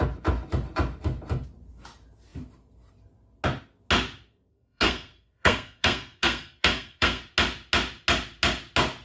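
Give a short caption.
Hammer striking small nails into wood.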